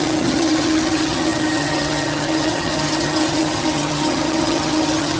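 Pool equipment running steadily: a variable-speed pool pump and heat pump giving a constant hum with a steady whine.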